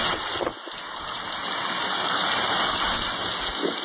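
Hurricane wind and driving rain rushing and gusting over the phone's microphone, swelling to its loudest about three seconds in. A couple of sharp knocks come just over half a second in.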